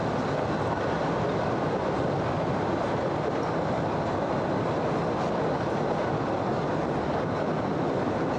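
Postojna Cave tourist train rolling steadily along its track, a continuous even rumble of wheels and carriages.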